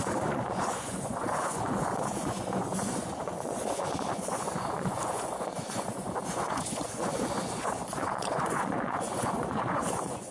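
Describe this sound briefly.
Wind buffeting the microphone.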